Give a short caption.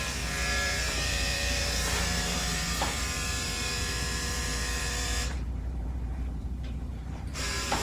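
Corded electric dog clippers running with a steady buzz, shaving a Yorkie puppy's matted coat down short.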